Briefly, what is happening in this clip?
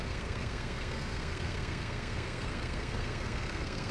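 Steady outdoor noise with tractor engines running in the distance.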